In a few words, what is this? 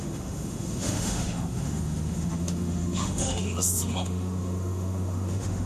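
car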